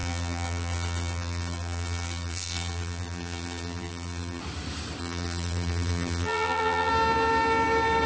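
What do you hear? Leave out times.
Indian Railways WDP4 diesel locomotive passing with a deep engine hum.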